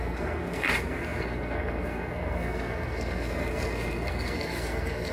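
Shop vacuum running steadily with its hose clogged and sucking weakly, with one short clatter about half a second in.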